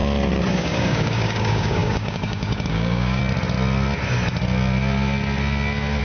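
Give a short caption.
1968 Scorpion Mark I snowmobile's single-cylinder 277 Sachs two-stroke engine running as the sled is ridden across snow. Its pitch dips and rises a few times as the throttle changes.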